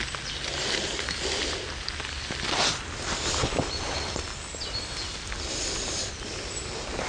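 Steady rain hiss over a forest floor of dry leaves, with footsteps and rustling in the leaf litter as a rope is fixed around a tree trunk, and a few sharp clicks in the middle.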